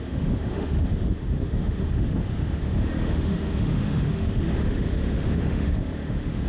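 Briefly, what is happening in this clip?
Single-cylinder four-stroke pit bike engine running hard under way.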